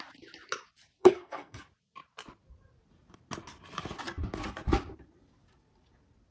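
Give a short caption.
Hand-work noises: irregular bursts of tearing and rustling with sharp knocks, in a small room.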